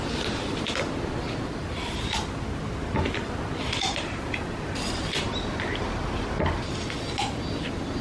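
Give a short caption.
Crisp bites and chewing of a green apple close to the microphone.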